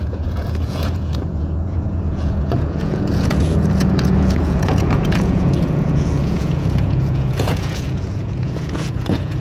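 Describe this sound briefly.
Scattered knocks and scraping of loose wooden scraps being handled, over a steady low hum.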